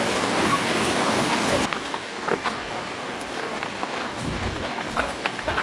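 Outdoor background on a wooded trail. A steady hiss cuts off suddenly about one and a half seconds in, leaving quieter ambience with scattered faint clicks.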